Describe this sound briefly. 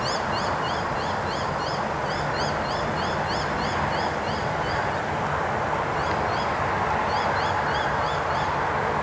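Two Aurizon 5000 class diesel locomotives hauling a loaded coal train approach as a steady rumbling noise.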